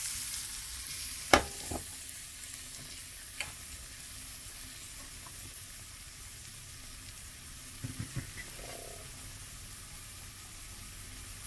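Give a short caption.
A pancake frying in fat in a pan: light crackling spits.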